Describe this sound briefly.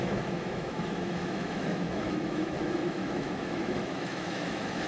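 Hurricane-force wind howling with a steady whistling drone.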